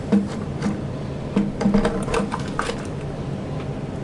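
A new plastic toilet fill valve clicks and knocks against the porcelain tank as it is pushed into its mounting hole and seated. The light clicks come singly at first, bunch together in the middle, and one more comes near the end.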